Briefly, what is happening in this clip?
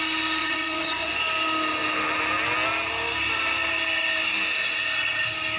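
Hydraulic excavator working hard, its diesel engine running loud and steady under a whining hydraulic pump as the machine swings and digs.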